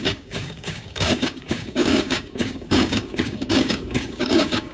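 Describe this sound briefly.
Hand-cranked rotary toka cutter chopping fresh spinach.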